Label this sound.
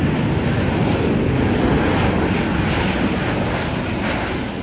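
jet engine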